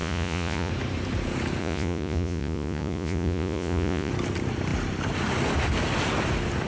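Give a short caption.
A boat engine running steadily under wind buffeting the microphone and the wash of water.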